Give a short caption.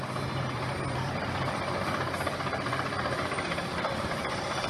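Helicopter hovering overhead on a long load line: a loud, steady drone of rotor and engine with a strong low hum underneath.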